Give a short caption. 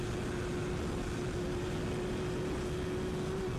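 Kawasaki Ninja sportbike's inline-four engine held at high revs under full throttle in a high gear, its steady note climbing slowly in pitch as the bike accelerates past 250 km/h, under heavy wind rush.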